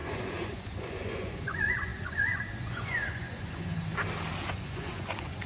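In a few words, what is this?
ambience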